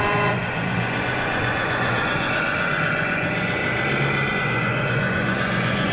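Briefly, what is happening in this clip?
Sound module of a 1/14-scale RC truck playing a simulated diesel engine that steps up and down in pitch.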